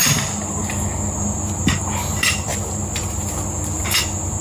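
A few short, sharp clinks and knocks, four or so spread out, over a steady high insect trill and a low hum.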